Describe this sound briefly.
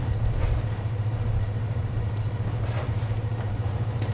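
A steady low hum, with a few faint knocks scattered through it.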